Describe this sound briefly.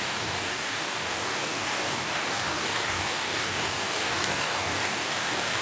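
Heavy rain falling steadily, an even hiss of many drops.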